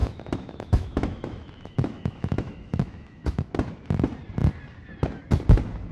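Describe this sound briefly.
Fireworks going off: a dense, irregular run of sharp bangs and crackles, with several long whistles that slide down in pitch.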